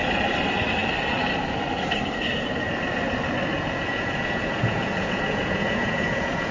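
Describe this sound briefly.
Engine sound of an RC scale model truck, a steady simulated diesel running at low speed, over the noise of an exhibition hall.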